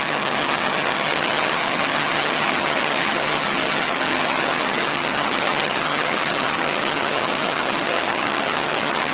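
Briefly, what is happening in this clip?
River rapids rushing over rocks and stones, a steady rush of water.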